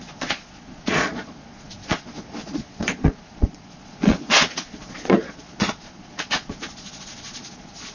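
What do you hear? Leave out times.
Hand tools and parts handled on the open transmission case of an Allis-Chalmers 5015 tractor: scattered clicks, scrapes and knocks.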